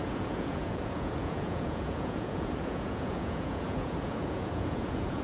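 Ocean surf: waves breaking along the shore in a steady, even rush of noise, with no single crash standing out.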